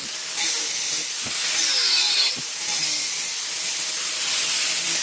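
Angle grinder with a cut-off disc cutting into a steel saw blade, a hissing grind with a whine that wavers as the disc bites. There are a couple of brief clicks in the middle.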